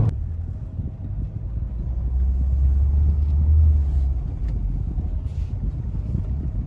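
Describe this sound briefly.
Car cabin noise at highway speed: a steady, loud drone of engine and tyres.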